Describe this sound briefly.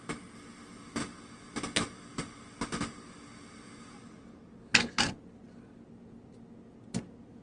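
Small screwdriver tip picking and scraping at the wax filling inside an old electrolytic capacitor can, making irregular sharp clicks.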